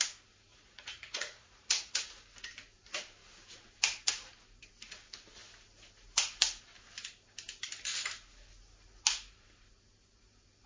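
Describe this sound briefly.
A hand ratchet wrench and steel tools clicking and clinking against the cylinder head and valve gear of a Volvo D67C diesel engine, in irregular sharp clicks, some single and some in quick runs.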